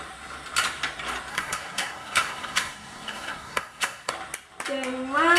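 Irregular plastic clicks and knocks from a battery-powered toy fishing game as its pond turns and a plastic fish is hooked and lifted out with a toy rod, over a faint motor hum. A short voice sound rises near the end.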